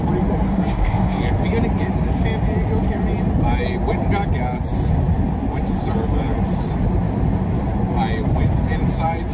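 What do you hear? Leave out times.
Steady road and engine rumble heard inside a car's cabin at freeway speed, with a man's voice talking over it.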